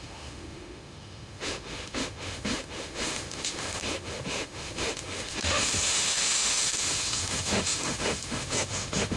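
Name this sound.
hand saw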